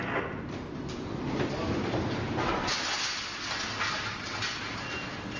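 Ship's bridge in a storm, heard from inside: a steady rumble and rattle of the hull and wind. From about two and a half seconds in, a loud hiss builds as the bow takes a wave and sea spray sweeps over the windows.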